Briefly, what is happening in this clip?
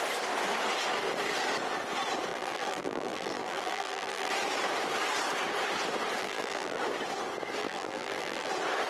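Intermodal freight train's cars passing close by: a steady rolling noise of steel wheels on rail, broken throughout by the clickety-clack of wheels over rail joints.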